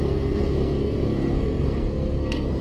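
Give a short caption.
Yamaha Grizzly 700 ATV's single-cylinder four-stroke engine running as it is ridden over rough ground, revs rising and falling continuously. A few sharp knocks and rattles come from the machine over bumps.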